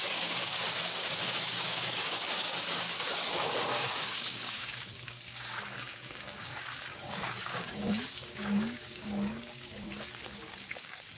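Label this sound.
sump pump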